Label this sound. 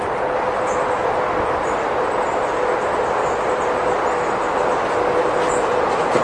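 ambience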